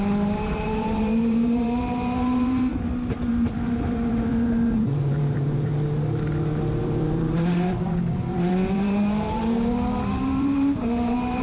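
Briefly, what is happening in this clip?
A Legend race car's Yamaha four-cylinder motorcycle engine at racing speed, heard from inside the cockpit, its pitch climbing and falling again and again as it accelerates and slows, over a steady rush of wind and tyre noise.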